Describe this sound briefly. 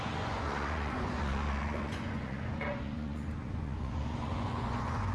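2017 Honda Civic's exhaust running at low revs while the car reverses slowly. The muffler has been deleted, leaving the resonator and stock converter.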